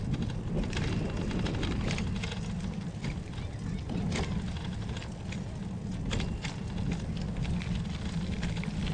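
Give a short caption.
Wind buffeting the microphone during a bicycle ride: a steady low rumble, with irregular knocks and rattles throughout.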